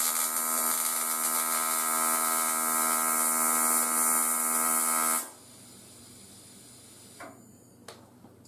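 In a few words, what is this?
TIG welder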